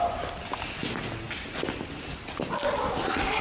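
Footsteps on a debris-strewn concrete floor: a scatter of irregular steps and scuffs.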